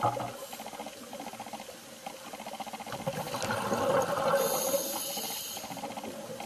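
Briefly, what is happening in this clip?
Underwater recording of scuba breathing.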